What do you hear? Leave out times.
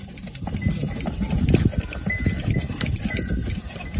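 Goat-hair shearing by hand: irregular snipping and clicking of shears cutting through the long hair, over a low rumble.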